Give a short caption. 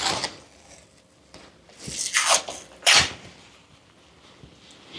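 Adhesive tape being pulled off its roll and torn in several short rips.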